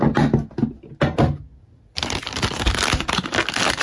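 A few sharp clicks of packaging being handled, then a brief dropout, then from about halfway on a continuous crinkling and tearing of plastic wrapping as a Match Attax card tin's packaging is opened.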